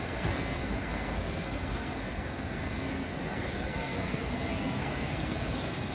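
City street ambience: steady traffic rumble with faint voices of passers-by.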